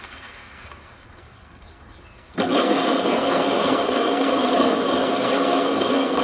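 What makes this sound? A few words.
chain drive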